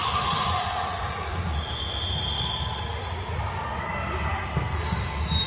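Voices and calls echoing in a large gym during a volleyball rally, with a single sharp ball contact about five and a half seconds in.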